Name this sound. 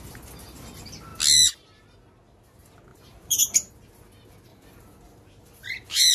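parrot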